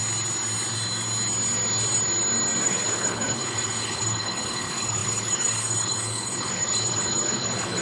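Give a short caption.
Jean Tinguely's motorised kinetic sculptures running: metal wheels, belts and arms turning with squeals, a steady high-pitched whine and scattered clicks.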